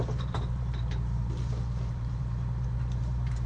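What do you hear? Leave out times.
Steady low hum of the fishing boat's engine running, unchanging throughout.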